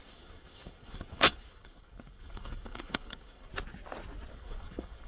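Footsteps of someone walking on a dirt path, with a few short bird chirps. One loud sharp click comes about one and a half seconds in.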